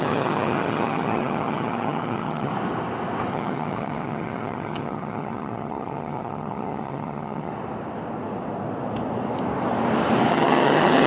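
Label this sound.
road traffic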